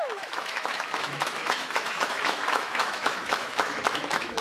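Audience applauding, many hands clapping unevenly.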